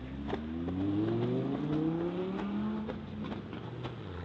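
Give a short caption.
Nissan GT-R R35 twin-turbo V6 engines accelerating hard away one after another, the engine note rising in pitch through the gears and dropping at each shift, with rapid crackles and pops from the exhaust.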